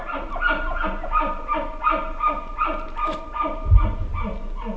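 Bull elk chuckling: a long run of quick, throaty grunts, about three a second. A low thump about four seconds in.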